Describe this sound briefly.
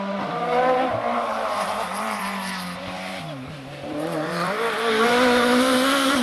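Rally cars at full speed on a special stage. A car comes up the lane and brakes, with a burst of sharp pops and crackles on the overrun.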